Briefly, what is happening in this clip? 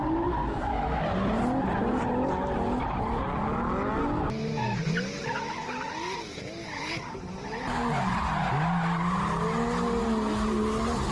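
Drift cars sliding around a course.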